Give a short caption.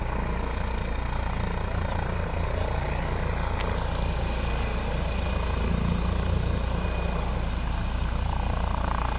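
Helicopter hovering low at lift-off, its rotor and turbine engines running loud and steady.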